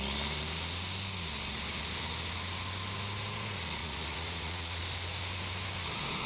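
Mk8 Volkswagen GTI's EA888 Gen 4 turbocharged four-cylinder, fitted with a carbon-fibre intake, running at low revs while the car drives. The engine note holds mostly steady and drops a little in pitch twice, under a steady rush of wind and road noise.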